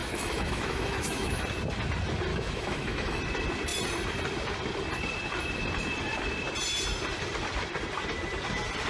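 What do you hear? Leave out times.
Norfolk Southern coal hopper cars rolling past on steel wheels: a steady rumble with clickety-clack clicks and a faint high wheel squeal that comes and goes.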